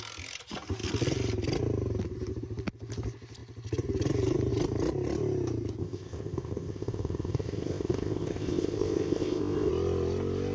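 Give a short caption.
Dirt bike engine running under a rider, its revs rising and falling as the throttle is worked.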